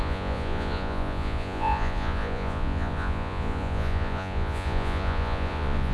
五雲宮活動中心, 白沙屯 Tongxiao Township - In the parking lot
Matsu Pilgrimage Procession, Crowded crowd, Fireworks and firecrackers sound